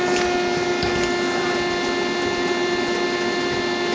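A steady electrical hum with even overtones and hiss under it, with a couple of faint clicks in the first second.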